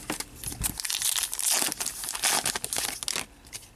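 Crinkly rustling of a trading card pack wrapper being handled, with a few clicks at first and then a dense crackling from about a second in until shortly before the end.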